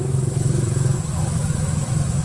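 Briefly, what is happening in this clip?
A motor vehicle engine running steadily: an even low rumble with no revving, and a thin steady high-pitched tone over it.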